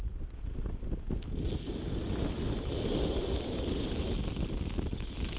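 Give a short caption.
Wind rushing over a helmet-mounted camera's microphone during a parachute descent under an open canopy, a steady, loud low rumble.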